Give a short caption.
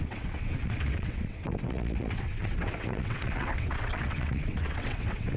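Mountain bike descending a rough dirt singletrack, its tyres, frame and drivetrain rattling over stones and roots in a stream of short knocks, under steady loud wind buffeting on the camera microphone.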